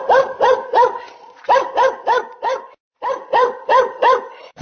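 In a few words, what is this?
dog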